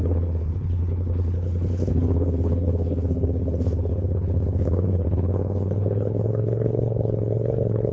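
Yamaha MT-07 parallel-twin motorcycle engine running at low revs, with a few light clicks in the first half. The revs rise steadily over the last few seconds as the bike accelerates.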